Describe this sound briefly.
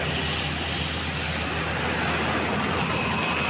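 Road traffic crossing a bridge: vehicles pass one after another, each a rush of noise that swells and fades.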